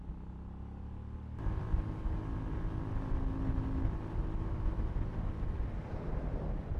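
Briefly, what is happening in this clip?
Hyosung 250cc V-twin motorcycle engine running on the road, heard from a camera mounted on the bike, with wind on the microphone.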